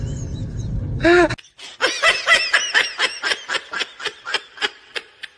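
High-pitched laughter in quick breathy bursts, about four a second, starting about one and a half seconds in. Before it, a short voice sound over low rumbling noise that cuts off suddenly.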